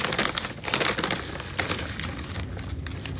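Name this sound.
plastic bag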